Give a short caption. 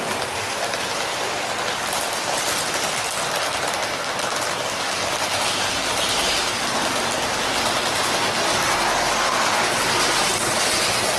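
Model train running on the layout track.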